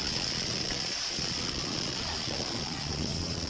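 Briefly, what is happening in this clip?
A motorboat engine runs with a steady low hum as the boat moves across open water, with a steady hiss of water and air throughout.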